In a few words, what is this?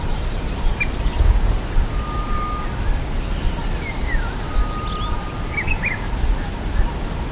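insect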